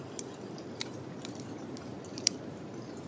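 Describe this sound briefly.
Steady low hiss of an outdoor night camera's microphone.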